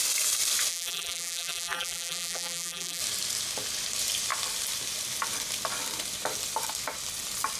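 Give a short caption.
Diced raw potatoes dropped into hot oil in a clay cazuela.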